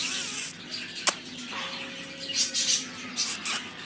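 Indian ringneck parakeet making quiet chattering calls. A burst of hiss-like rustling noise comes at the start, and a single sharp click just over a second in.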